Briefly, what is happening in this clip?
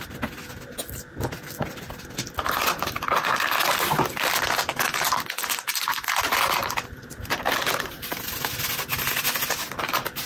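Plastic food packaging being crinkled and torn open.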